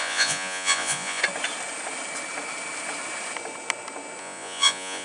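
Irregular metallic clicks and taps from hands working on a stationary Petter single-cylinder diesel engine that is not running. The taps come most often in the first two seconds, with one more near the end.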